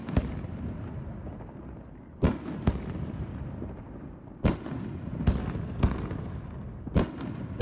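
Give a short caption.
Consumer canister firework shells fired in steady succession.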